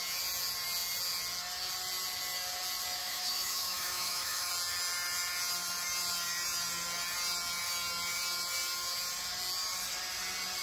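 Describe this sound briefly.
Corded electric drill running under load as its bit bores a hole through a small steel plate, the motor's whine wavering in pitch as the bit bites.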